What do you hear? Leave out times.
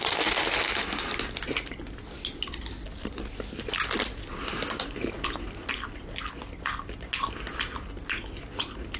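A person chewing a mouthful of crunchy puffed rice snack.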